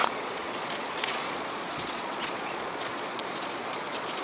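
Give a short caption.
A steady, high-pitched drone of insects.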